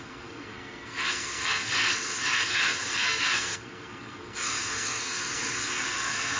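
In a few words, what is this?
airbrush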